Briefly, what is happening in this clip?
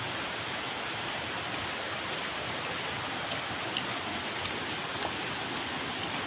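Steady rush of flowing river water, an even hiss with a few faint ticks over it.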